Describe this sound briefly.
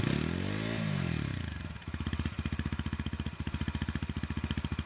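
TVS Apache RTR 160 4V's single-cylinder engine heard through its double-barrel exhaust: a rev dies away.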